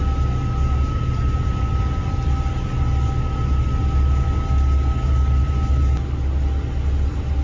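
Boat engines running at speed, heard on board as a loud, steady low drone mixed with rushing water and wind. A thin, steady high whine sits over it and stops about two-thirds of the way through.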